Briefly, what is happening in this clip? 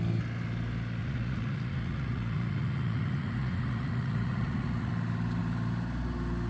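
A farm machine's engine running steadily.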